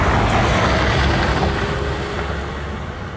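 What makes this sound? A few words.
car door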